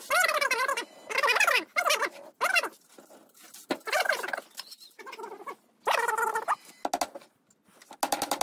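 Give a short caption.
Birds calling in a series of wavering calls.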